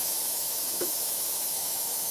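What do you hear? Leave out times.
Steady hiss throughout, with a few faint, sharp clicks from a torque wrench being worked on a rear sway bar link nut.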